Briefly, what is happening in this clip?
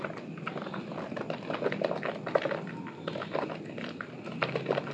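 Wet squelching and crackling of hands squeezing and kneading a soaked bar of Asepso orange soap in thick lather, a dense run of irregular squishes and pops.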